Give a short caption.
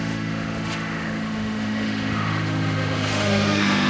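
A steady engine hum.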